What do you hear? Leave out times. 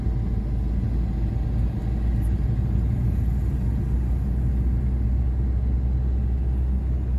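Steady low rumble of a vehicle driving, heard from inside the moving vehicle: engine and road noise.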